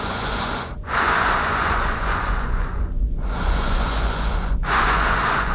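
Breathing heard over a phone voicemail: a faint steady hiss of static for about a second, then three long, slow breaths into the line.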